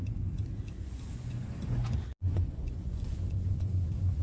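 Car interior noise while driving: a steady low engine and road rumble. It cuts out for an instant a little over two seconds in.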